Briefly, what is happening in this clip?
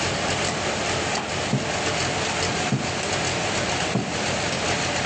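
Sawmill running while sawing a trembesi (rain tree) log, a loud steady mechanical noise.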